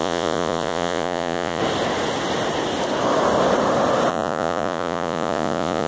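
Surf on a sandy beach: small waves breaking and washing up the sand in a steady rush, swelling louder about three seconds in as a wave runs up the shore and then easing.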